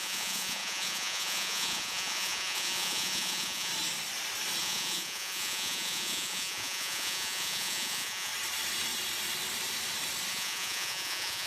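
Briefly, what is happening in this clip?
Handheld angle grinder working against a car's steel underbody: a steady grinding whose pitch wavers as the tool is pressed into the metal.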